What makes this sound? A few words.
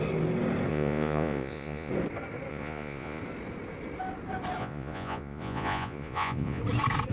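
impact wrench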